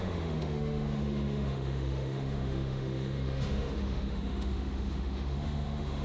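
Car engine running at steady revs.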